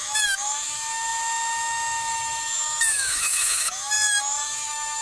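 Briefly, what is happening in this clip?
A few light wooden knocks and clicks.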